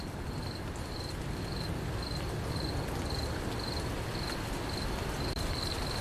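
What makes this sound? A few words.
cricket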